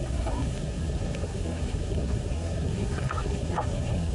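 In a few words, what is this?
water lapping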